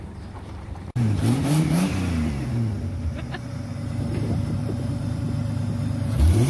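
Race car engine running with its bonnet up, revved in blips: the revs rise and fall around a second in, hold steady, then rise sharply again near the end. Before it, a steady low hum.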